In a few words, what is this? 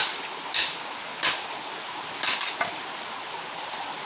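knocking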